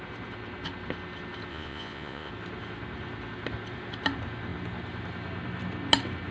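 Handling noise as the plastic collar of a paracord handle is worked onto the steel mouth of an insulated water bottle: a few light clicks and taps, the sharpest near the end, over a steady low room hum.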